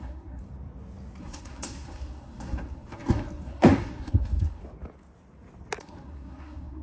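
Car door of a BMW X6 being opened: a cluster of clunks and knocks from the handle and latch about three and a half to four and a half seconds in, then a single sharp click about a second later.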